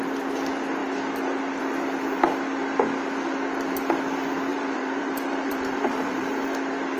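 A spatula stirs a thick, wet rice, dal and vegetable mixture in a nonstick pan, knocking lightly against the pan a few times. Under it runs the steady hum of an induction cooktop.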